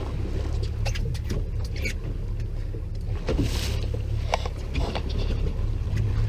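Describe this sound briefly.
Boat engine idling, a low steady hum, with scattered light clicks and knocks over it.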